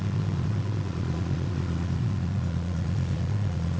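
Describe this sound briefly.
1977 Ford Bronco's 302 V8 idling smoothly through its dual exhausts, heard close to the tailpipe.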